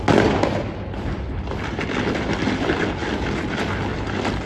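Guardsmen's drill boots stamping down together on the parade ground, a single sharp crash about a third of a second in, followed by a patter of quick shuffling steps as the ranks dress by the right.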